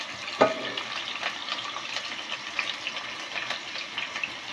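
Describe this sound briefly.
Red onions frying in a sufuria with a steady sizzle, with scattered knocks and clinks of a spoon stirring against the pot.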